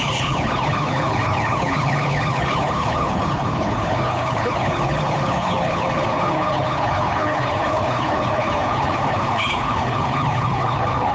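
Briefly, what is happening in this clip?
Several emergency-vehicle sirens wailing at once, overlapping in a loud, steady din over the running of vehicle engines.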